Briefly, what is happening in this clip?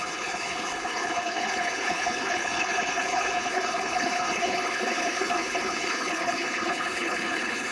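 BR Standard Class 5 4-6-0 steam locomotive moving slowly up to the platform, giving off a steady hiss of escaping steam with a ringing, whining tone over it, slowly growing louder as it draws near.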